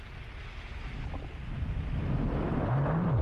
Kanaleneiland, Utrecht, The Netherlands - hydro ARK/MWK
hydrophones and stereo mic
June 2014